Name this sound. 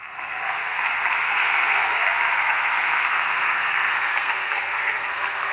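applause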